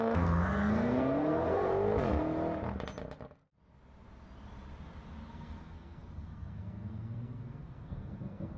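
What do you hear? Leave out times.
Performance BMW M car engines with aftermarket exhausts, one after another, revving hard and accelerating through gear changes, the pitch climbing and dropping again and again, with abrupt switches between cars.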